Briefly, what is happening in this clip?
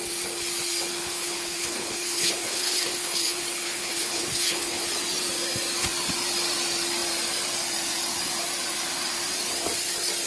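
Vacuum cleaner running steadily with a constant whine while its crevice nozzle is drawn over car floor carpet, scratching against the pile.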